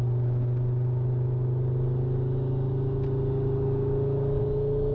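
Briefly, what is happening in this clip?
Tuned Ford Focus RS Mk2's turbocharged 2.5-litre five-cylinder engine heard inside the cabin, pulling steadily in gear with its note slowly rising as the car gathers speed. A thin high whistle climbs in pitch along with it.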